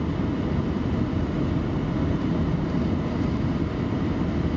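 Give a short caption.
Steady cabin roar inside an Airbus A319 on final approach with flaps extended: its CFM56 engines and the rushing airflow, heaviest in the low range, with a few faint steady tones on top.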